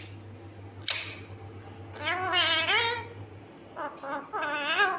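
Indian ringneck parakeet vocalising: two short, sharp high screeches about a second apart, then a longer wavering call around the middle and two more wavering calls near the end.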